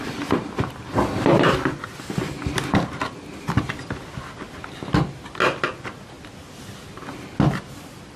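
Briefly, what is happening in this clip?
Plastic parts of a fan heater being handled and pressed into the housing.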